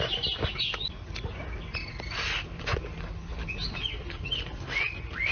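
Small birds chirping in a string of short rising and falling notes, with close-up chewing and smacking as someone eats.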